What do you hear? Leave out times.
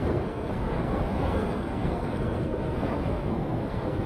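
A car driving along city streets: a steady rumble of road and wind noise with no sudden events.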